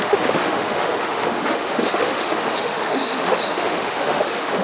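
Water splashing and rushing as a herd of horses wades through a shallow river, with a few short high chirps around the middle.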